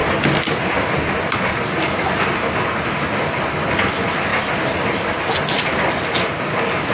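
Knife cutting and peeling the thick skin off a cassava root by hand, with a few sharp clicks and taps against a stainless steel sink about a half and one and a half seconds in, over a steady background hiss.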